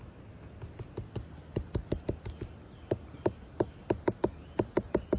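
A run of irregular sharp clicks and snaps, growing quicker and louder from about a second in, as a hand works around a porcini mushroom in dry twigs and pine litter.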